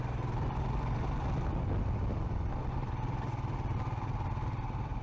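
Motorcycle engine running steadily under way, heard from the bike itself, with a constant low hum.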